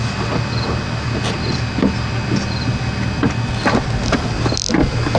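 Light, scattered clicks and taps of a plastic car interior trim panel being pressed and snapped into place on a window pillar, the loudest about four and a half seconds in.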